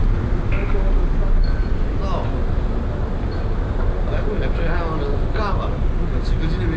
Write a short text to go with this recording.
(binaural) taxi drivers talking their taxi stories and stamping their feet in the cold. some night traffic. a few steel wires clinging on the poles. announcements from train station's megaphones. rumble of the nearby escalator.